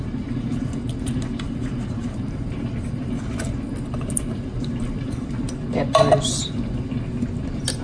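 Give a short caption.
Kitchen dishware handled over a steady low hum: faint light clicks.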